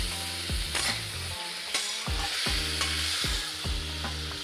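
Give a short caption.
Boiled jackfruit and potato pieces sizzling in hot oil in a metal pan while a steel spatula stirs them.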